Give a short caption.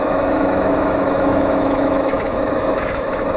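Engine of heavy demolition machinery running steadily at a constant pitch.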